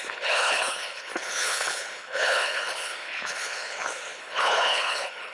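A walker breathing hard, a noisy breath every second or two, with footsteps on a dirt path.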